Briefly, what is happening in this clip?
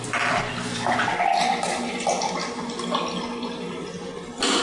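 Water being poured into a drinking glass.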